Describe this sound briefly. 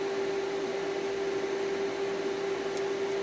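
Steady fan-like machine hum with one strong unchanging tone, and a couple of faint clicks.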